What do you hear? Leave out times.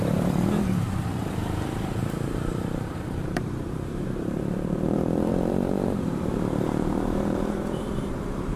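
Honda Vario 125 scooter's single-cylinder engine running under way, over a steady low rumble.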